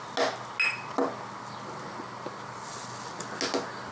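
Button clicks on an Eachine TX16S radio control transmitter as its menus are worked: three sharp clicks about half a second apart, the second with a short high beep, then two more quick clicks near the end.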